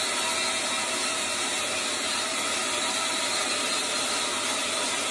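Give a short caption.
Reliant 16-inch wood bandsaw with a 3/4-inch blade resawing a spalted maple board: a steady sawing noise over the constant hum of the running saw.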